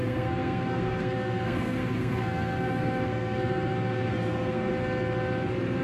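Diesel engine and hydraulics of a grab-bucket material-handling crane running under load as it closes and lifts a full grab of crushed limestone: a steady drone with a high hydraulic whine of several steady tones that shift pitch slightly a few times.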